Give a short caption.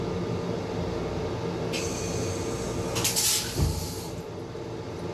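Metro-North M7 railcar toilet going through its flush cycle: five short hisses of rinse water and air spray into the bowl over the steady hum of the train car.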